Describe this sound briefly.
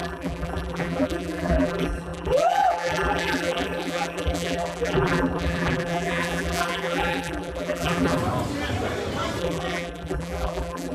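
Spectators' voices and shouts echoing in a large hall.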